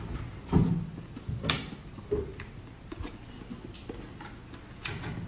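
Close-up mouth sounds of eating a soft jelly cake from a spoon: scattered wet smacks and small clicks, with a sharper click about one and a half seconds in.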